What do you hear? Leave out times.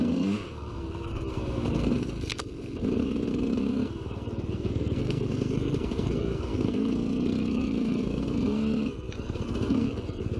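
Husqvarna dirt bike engine revving up and down while riding, its pitch rising and falling again and again with the throttle.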